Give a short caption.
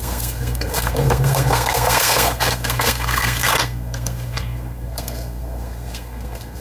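Headset packaging being opened.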